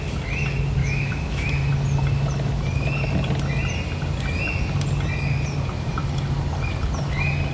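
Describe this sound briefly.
Birds calling.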